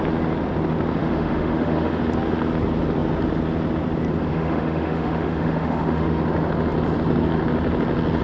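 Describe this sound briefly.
A steady, low engine drone with a held hum, over a constant noisy rush.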